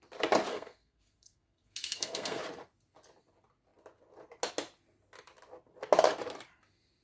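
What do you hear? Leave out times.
Clear plastic packaging tray being handled and pulled at by hand: a series of irregular crinkles, scrapes and clicks in about five separate bursts.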